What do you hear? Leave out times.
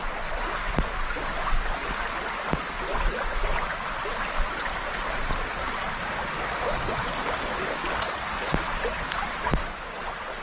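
River water running, a steady rush with a few sharp clicks scattered through it.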